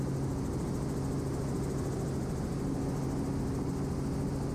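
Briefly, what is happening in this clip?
A helicopter's engine and rotors, heard from inside the cabin in flight: a loud, steady drone with a low, even hum.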